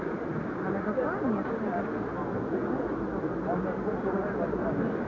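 Steady chatter of many people talking at once around a tennis court, overlapping voices with no single speaker standing out.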